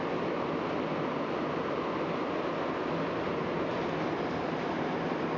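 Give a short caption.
Montreal Metro MR-73 rubber-tyred train running at speed through a tunnel, heard from inside the car: a steady, loud running noise with a low hum underneath.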